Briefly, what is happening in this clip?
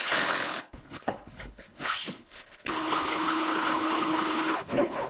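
A quick patchwork of woodworking-shop sounds: a run of sharp knocks on wood, short stretches of power tools running (one with a steady hum), and a rapid train of strokes on wood.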